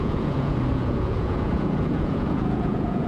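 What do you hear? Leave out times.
Onboard sound of a kart's 200cc single-cylinder four-stroke engine (GX200-type, 6.5 hp) running under racing load. Its pitch rises and falls over and over as the kart accelerates out of corners and slows into them.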